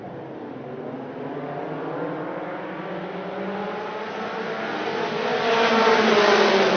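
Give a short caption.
A field of four-cylinder mini stock race cars accelerating together at the green-flag start.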